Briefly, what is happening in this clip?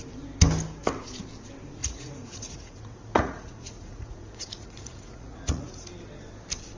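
Stone pestle knocking and grinding against a ceramic bowl as dried red chillies are crushed into paste.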